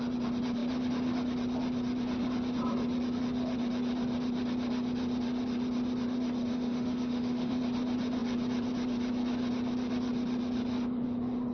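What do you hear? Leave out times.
Sanding of cured body filler on a car's rear quarter panel: a steady, even sanding noise with a constant low hum beneath it.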